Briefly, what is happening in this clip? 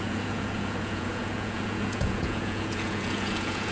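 A steady low hum.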